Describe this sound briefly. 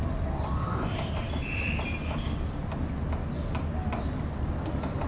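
Fulvous-breasted woodpecker pecking at dead wood, its bill striking the trunk in a run of irregular taps.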